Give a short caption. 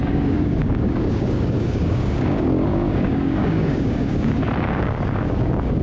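Yamaha YZ450F's single-cylinder four-stroke engine ridden hard around a dirt track, its pitch rising and falling again and again with the throttle and gear changes. It is heard close up from a camera mounted on the bike.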